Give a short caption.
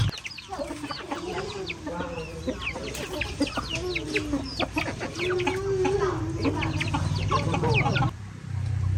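Chickens clucking: a run of short, clicky clucks and low wavering calls.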